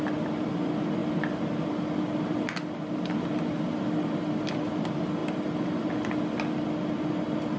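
A kitchen appliance running with a steady hum and a constant low tone. Over it come about ten light, scattered clicks of macadamia nuts dropping from the bag into a plastic meal-prep container.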